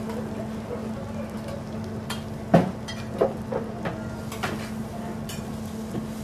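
Food sizzling on a hot teppanyaki steel griddle over a steady low hum, with a handful of sharp clinks and knocks around the middle.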